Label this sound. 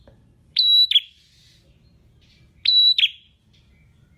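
songbird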